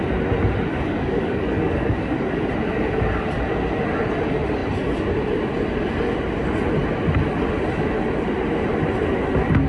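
Kawasaki R160B subway train running at speed: a steady rumble of wheels on rail, with a couple of sharp knocks near the end.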